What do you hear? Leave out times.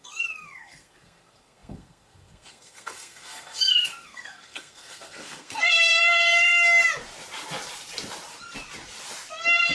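Adult tabby cat meowing repeatedly.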